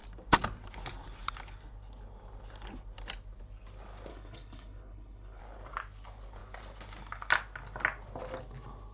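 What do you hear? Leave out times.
Scattered knocks and clicks of tools being handled on a repair bench, about half a dozen.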